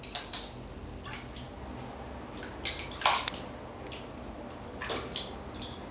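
Water sloshing and splashing in a plastic basin as a sphynx cat paws and wades through it: a handful of short, irregular splashes, the loudest a little past the middle.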